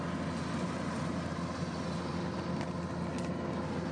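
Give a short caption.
Kubota DC-108X rice combine harvester running steadily while cutting: the constant drone of its diesel engine and working machinery, with no let-up.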